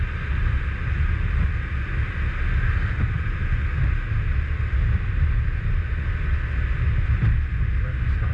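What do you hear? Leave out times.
Motorcycle riding at road speed: a steady, loud low rumble of engine, road and wind noise, even throughout.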